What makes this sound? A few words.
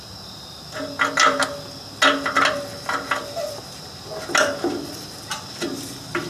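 wrench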